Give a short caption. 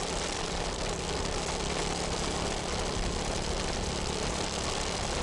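Vehicle engine running steadily at cruising speed under loud wind and road noise, heard from the moving vehicle.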